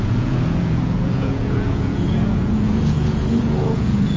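Road traffic: a motor vehicle's engine running close by, a steady low rumble with a shifting engine note, and faint voices underneath.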